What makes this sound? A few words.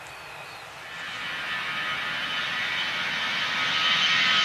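jet engine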